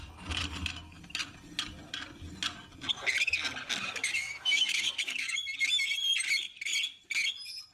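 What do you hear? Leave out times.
Well pulley squeaking and clicking as a bucket of water is hauled up by rope hand over hand.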